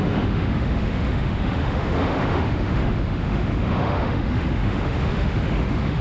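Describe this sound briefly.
Steady wind rushing over the microphone from riding in the open back of a moving ute taxi, with the truck's engine and road noise underneath.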